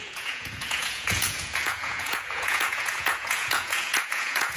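Spectators clapping in a steady rhythm, about two claps a second, starting about a second in over a general wash of applause.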